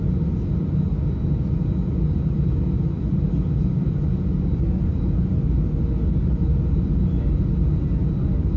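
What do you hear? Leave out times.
Airbus A319 jet engines at taxi power heard from inside the cabin: a steady low rumble with a faint thin whine above it, unchanging throughout.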